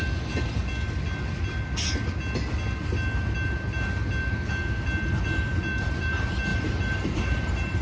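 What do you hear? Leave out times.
Freight train of flatcars rolling past close by: a steady rumble of steel wheels on rail with a thin, constant high tone over it, and a few sharp clanks.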